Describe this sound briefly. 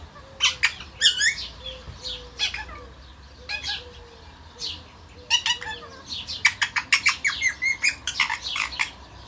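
Pet parrot chirping and chattering in many short, sharp chirps and quick trills, with a brief lower warbling call late on.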